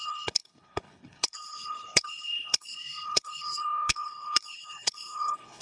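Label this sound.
pistol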